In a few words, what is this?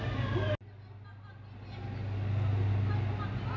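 engine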